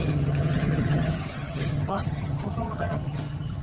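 A loud low rumbling noise for about the first second and a half, then faint distant voices over a steady low hum.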